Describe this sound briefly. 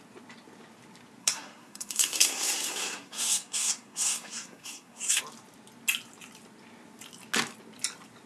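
Close-up eating of boiled crawfish: shells cracking and snapping, with wet sucking and slurping of the heads and juice.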